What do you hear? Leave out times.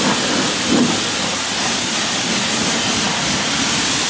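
A Kränzle K7 pressure washer's jet rinsing snow foam off a car's wheel, arch and lower panels: a steady hiss of high-pressure water hitting paint and alloy.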